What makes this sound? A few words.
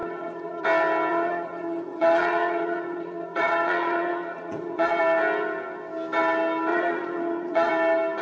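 church bell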